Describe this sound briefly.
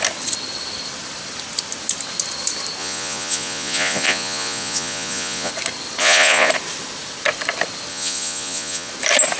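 Small oily metal pump parts being washed by hand in a basin of cleaning liquid: scattered clinks and rattles of metal on metal, with a few short swishes of liquid.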